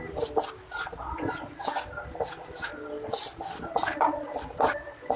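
A hand rubbing and squeezing dry, crumbly wheat flour in a bowl: faint, scratchy rustling in short strokes, with a few sharper clicks from fingers against the bowl near the end.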